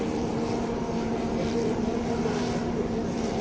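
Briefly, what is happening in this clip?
Radio-controlled model airplane's glow-fuel engine droning steadily at a distance while the plane flies high overhead, its pitch holding nearly constant with slight wavering.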